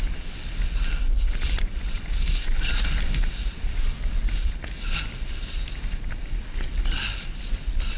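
Wind buffeting a fast-moving camera's microphone as a low, steady rumble, with scattered sharp knocks and rattles from bumps on a rough dirt track and recurring bursts of hiss.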